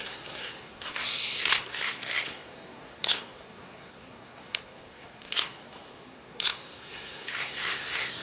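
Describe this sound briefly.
The joint motors of the HRP-2m Next humanoid robot whirring and buzzing in irregular bursts as it moves its limbs at a very slow speed, with a few sharp clicks in between.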